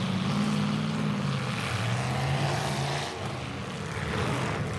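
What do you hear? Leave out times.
Several demolition derby cars' engines revving hard at once, pitches rising and falling as the cars push and ram each other.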